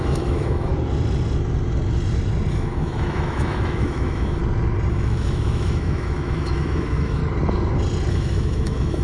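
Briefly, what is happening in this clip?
Fishing boat's engine running with a steady low drone and a held hum.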